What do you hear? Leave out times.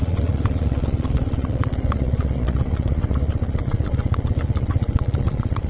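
Steady engine hum from a vehicle pacing alongside, with the regular clip-clop of a Missouri Fox Trotter mare's hooves on asphalt.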